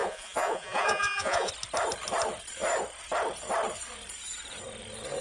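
A dog barking over and over, about two barks a second, with a short high whine about half a second in; the barking stops about three and a half seconds in.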